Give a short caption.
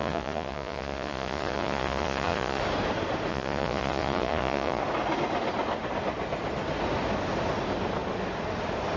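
Long freight train of autorack cars rolling past, the steady rumble and clack of steel wheels on the rails.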